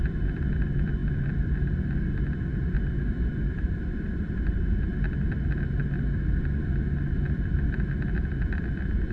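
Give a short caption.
Steady cabin noise of a Boeing 767-300ER in descent.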